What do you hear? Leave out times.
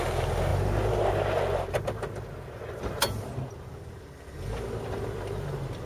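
Jeep engine running at low speed as the Jeep crawls over a dirt trench, its low rumble rising and falling with the throttle.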